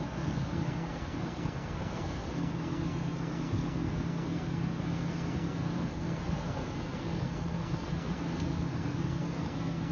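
Motorboat engine running at a steady cruising speed, a constant low hum that does not change pitch, with wind and water rushing past the moving hull.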